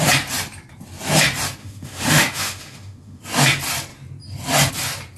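Kitchen knife slicing through banana stem onto a wooden chopping board: five cutting strokes, roughly one a second.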